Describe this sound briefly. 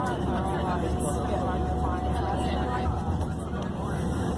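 Motorway coach running at speed, heard inside the cabin: a steady low engine and road rumble.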